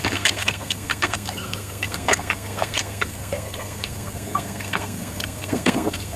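Plastic Lego bricks clicking and clattering as they are handled and pressed together, in a string of small irregular clicks, the sharpest about five and a half seconds in.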